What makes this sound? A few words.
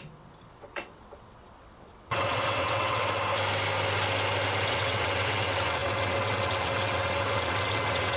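metal lathe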